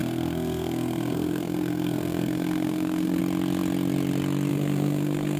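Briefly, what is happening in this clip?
Old 45 hp black diesel oil engine being started, with a small motorcycle-type starter engine running beside it. Loud and steady.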